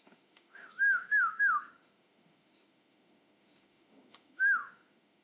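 A person whistling short notes to make red-whiskered bulbul nestlings open their mouths for food. Each note rises then drops; three come in quick succession, then one more near the end. Faint high chirps of the chicks sound between them.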